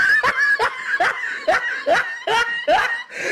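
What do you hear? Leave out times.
Shrill, high-pitched laughter: a long cry.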